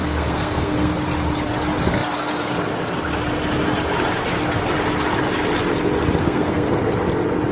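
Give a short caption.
Boat engine running at a steady drone, with wind and water noise over it.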